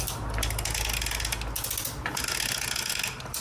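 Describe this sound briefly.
Ratcheting torque wrench swung back and forth, its ratchet clicking rapidly on each back-stroke in repeated runs, as it screws down the oil filter housing cap of a VW/Audi 1.8 TFSI engine. The wrench has not yet reached its 25 N·m setting and given its torque click.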